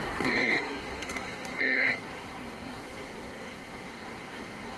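Three short data bursts of the Emergency Alert System end-of-message code, a little over a second apart, played through a radio's speaker. Between and after them there is a steady radio hiss with a faint low hum.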